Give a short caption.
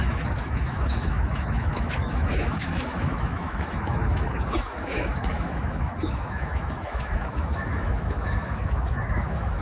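Wild birds singing in trees.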